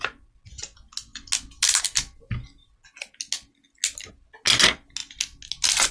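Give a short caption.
Irregular clicks and crackles of hands at work on a desk.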